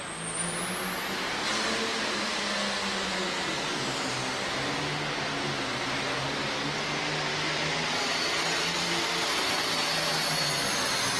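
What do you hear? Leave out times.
John Deere super farm pulling tractor's diesel engine running hard under full load as it drags the weight sled down the track, growing gradually louder.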